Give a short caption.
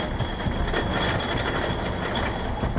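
Loud mechanical rattling and rumbling, like heavy machinery or a chain drive running.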